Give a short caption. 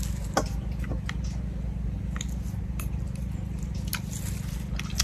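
Close-up chewing of a mouthful of balut (half-developed duck egg) with herbs: scattered wet mouth clicks and small crunches over a steady low hum.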